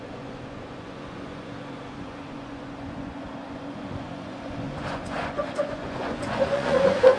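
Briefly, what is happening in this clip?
Ford Bronco Badlands engine running at crawling speed as it climbs a slickrock step.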